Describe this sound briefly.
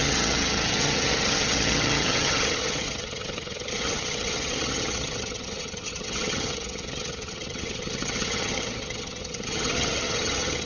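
Longarm quilting machine running, its needle stitching through the quilt layers with a steady mechanical hum.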